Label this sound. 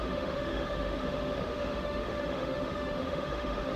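milling machine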